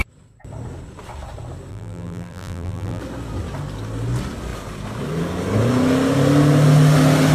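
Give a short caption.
Toyota Hilux pickup's engine revving as it climbs a muddy track.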